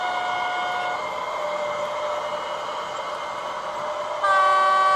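Model railway train's horn sound, played through a small speaker: a short toot near the start, then a louder blast about a second long near the end, over a steady background hum.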